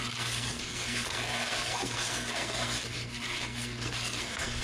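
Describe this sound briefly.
Fabric carrying bag being handled and unfolded on a workbench.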